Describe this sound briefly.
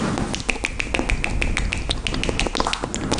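Close-up tongue and mouth sounds made right against a foam-covered handheld recorder's microphone: a dense, continuous run of rapid wet clicks.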